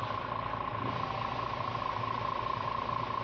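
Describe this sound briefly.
Heavy diesel trucks idling steadily, a low hum with a steady high whine over it and a few short clicks.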